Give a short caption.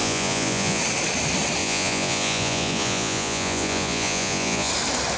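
Steady wash of small waves breaking on a beach, mixed with wind on the microphone.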